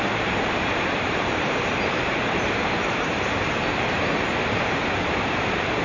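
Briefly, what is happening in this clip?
Mountain stream rushing over rocks in white-water rapids: a steady, even rush of water.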